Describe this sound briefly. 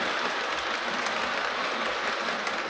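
HO scale model train cars rolling on metal track: a steady rolling noise of wheels on rails with faint ticks over rail joints.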